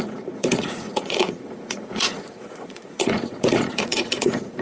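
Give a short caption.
Scattered light clicks and taps of hand tools on a small engine's crankcase: a torque wrench working and clicking as the cover bolts are tightened to 220 inch-pounds.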